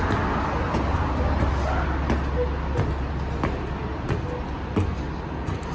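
Steady low outdoor rumble, with a run of short, sharp clicks about every two-thirds of a second.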